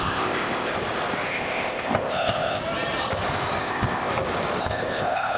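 Basketball game in a gym: the ball bouncing, several short, high sneaker squeaks on the hardwood floor, and indistinct players' voices over a steady din.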